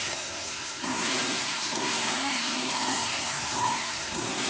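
Petrol brushcutter running at high revs while cutting tall grass and weeds, its engine pitch rising and falling as the load changes, with a short dip about a second in.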